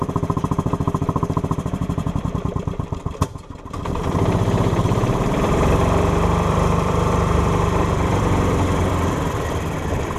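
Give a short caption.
Golf cart's small engine running steadily while the cart is driven.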